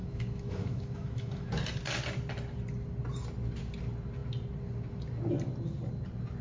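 Metal spoon and chopsticks clinking and scraping against a stainless steel bowl while mixing and scooping barley-rice bibimbap, with a louder clatter about one and a half seconds in. A steady low hum runs underneath.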